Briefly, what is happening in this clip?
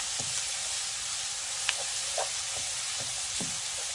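Shredded cabbage, carrot and sliced mushrooms sizzling in a hot pan as they are stir-fried.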